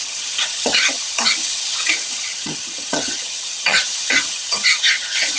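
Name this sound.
frying pan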